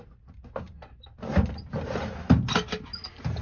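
Small metal cabinet drawers being slid shut and pulled open, with sharp clacks of drawer and handle about one and two seconds in. Plastic parts bags rustle between the clacks.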